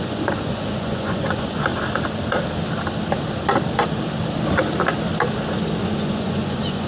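Light clicks and taps of a metal utensil against a plate as a toasted sandwich is cut and moved about: about a dozen short, scattered knocks over a quiet steady background.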